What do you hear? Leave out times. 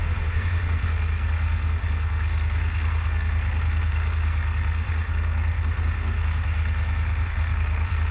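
2016 Moto Guzzi Griso 1200 8V's air-cooled transverse V-twin idling steadily just after start-up, its throttle bodies being balanced at idle and running pretty well balanced.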